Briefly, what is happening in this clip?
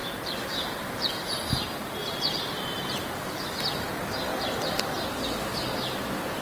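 Small birds chirping in quick runs of short, high calls over steady outdoor background noise.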